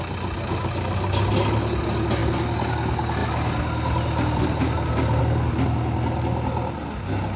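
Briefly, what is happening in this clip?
JCB backhoe loader's diesel engine running under load, louder for stretches as it drives and works the loaded bucket.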